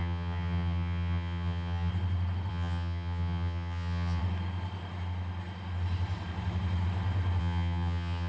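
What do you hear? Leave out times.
Maryland Midland freight train's EMD diesel locomotives rumbling steadily under way.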